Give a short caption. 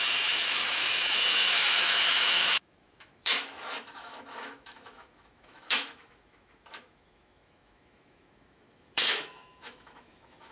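A drill press running steadily as it drills into a mild steel block held in a vise.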